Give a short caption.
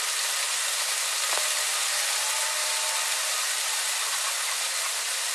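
A steady, even hiss with no low end, slowly growing quieter.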